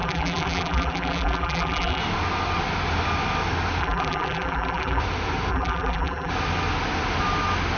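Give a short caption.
Reversing alarm on heavy earthmoving machinery beeping in a steady repeating pattern over the low rumble of diesel engines.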